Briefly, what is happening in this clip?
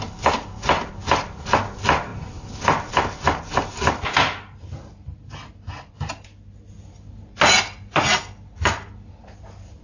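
Chef's knife chopping fresh dill on a cutting board.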